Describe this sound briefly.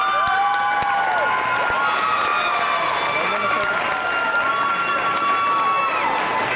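Fight crowd cheering and shouting.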